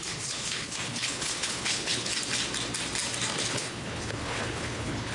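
Rapid, irregular clicking and scraping, with a steady low hum taking over about three and a half seconds in.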